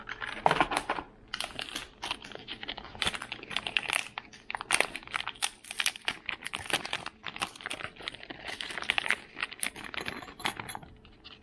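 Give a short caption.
Packaging being handled: crinkling and rustling with many light clicks and taps.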